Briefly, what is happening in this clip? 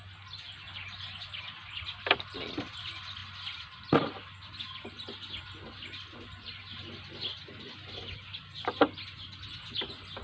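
Small plastic trigger parts being handled and set down on a wooden table.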